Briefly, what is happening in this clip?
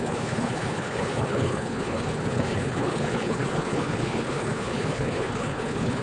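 Handheld power tool running steadily as it cuts into the car's stripped sheet-metal body, a loud, even noise without a break.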